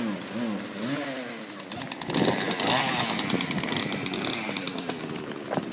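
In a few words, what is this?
chainsaw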